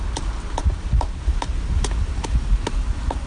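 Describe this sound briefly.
Wooden pestle pounding garlic cloves and red chilies in a terracotta mortar.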